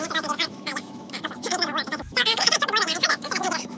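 Two people's conversation played back fast-forwarded: a rapid, garbled chatter with no intelligible words.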